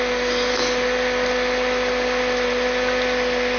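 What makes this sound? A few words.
handheld fan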